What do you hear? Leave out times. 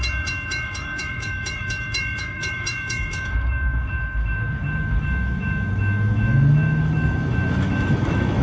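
Railroad grade-crossing bells ringing with evenly repeated strokes.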